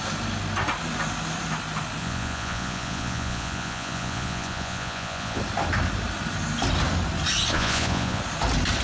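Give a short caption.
Hyundai 140LC-9A excavator's diesel engine running steadily while its bucket breaks up the shed walls.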